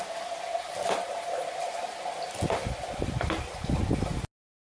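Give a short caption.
Kitchen knife chopping long beans on a wooden cutting board: irregular dull thuds with sharp taps of the blade striking the board, the cut pieces crunching.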